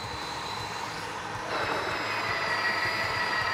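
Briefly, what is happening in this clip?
Milwaukee M18 FUEL cordless magnetic drill running with a steady motor whine as its annular cutter bores through steel plate.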